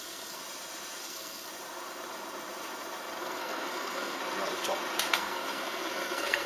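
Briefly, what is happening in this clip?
Primus paraffin stove's roarer burner running with a steady roar that grows louder as it comes up to pressure.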